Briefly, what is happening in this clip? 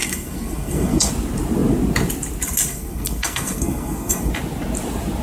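Small plastic toy parts clicking and tapping as they are handled and pressed together by hand, a scatter of light irregular clicks over a low background.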